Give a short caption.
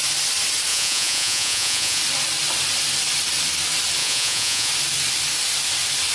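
Steady sizzling of onion and tomato frying in oil in a pan.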